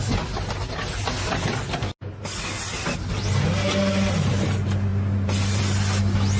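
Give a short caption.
Rotary premade-pouch (doypack) fill-and-seal machine running.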